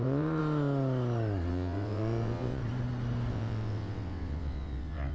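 Motorcycle engine accelerating hard, the revs climbing and then dropping sharply about one and a half seconds in as the throttle closes, then running steadily at lower revs. A dog barks near the end.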